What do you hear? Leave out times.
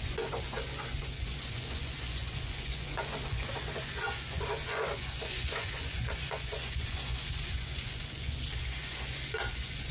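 Seasoned salmon fillets sizzling steadily in melted butter on a round indoor electric grill. Short clicks and scrapes of a metal spatula against the grill plate come throughout as the fillets are turned over.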